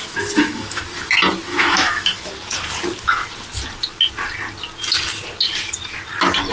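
Metal slotted spatula clinking and scraping against an aluminium frying pot and wire skimmer as fried donuts are lifted out of hot oil, in scattered light clicks and taps, with a faint crackle from the frying oil.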